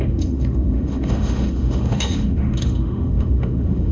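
Chewing a mouthful of baked macaroni, with soft scattered mouth clicks.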